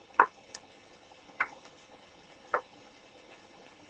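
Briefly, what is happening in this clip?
Wooden spoon knocking against a cast-iron pan while stirring chicken and onion.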